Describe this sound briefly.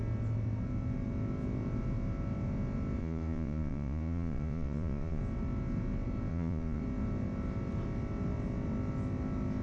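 Airbus A330-200 turbofan engines at climb thrust, heard inside the cabin from a window seat over the wing: a loud, steady rush with several steady whining tones on top.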